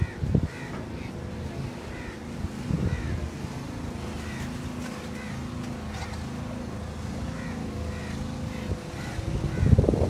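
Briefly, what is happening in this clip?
Steady low machine hum under repeated short bird chirps, with a few low rumbling bumps.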